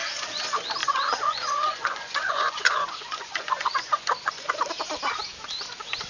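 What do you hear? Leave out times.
A flock of young Tarantula-line gamefowl cockerels clucking and calling as they feed, with crowing at times.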